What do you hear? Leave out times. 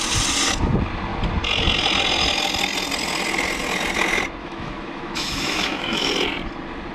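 A turning gouge cutting a spinning hardwood blank on a wood lathe, a rough scraping and shaving noise that comes in spells.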